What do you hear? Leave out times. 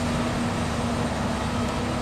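Heavy diesel farm machinery running steadily under load: a forage harvester and tractors at work chopping maize. The machines give a loud, continuous drone with several held tones that drift slightly in pitch.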